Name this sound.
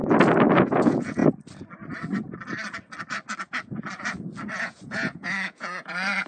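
duck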